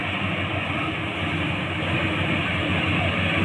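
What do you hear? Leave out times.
Crown CCH 106 rice combine harvester running steadily under load as it cuts and threshes a paddy.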